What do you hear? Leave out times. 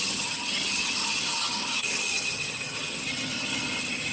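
Table-saw blade cutting a pine board.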